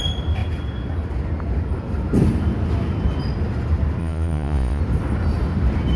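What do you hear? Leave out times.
Freight train of tank cars and covered hoppers rolling past, a steady low rumble of wheels on rail.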